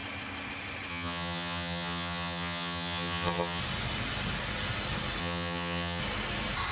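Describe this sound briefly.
Benchtop belt sander running, growing louder as a wooden dowel is sanded against the belt.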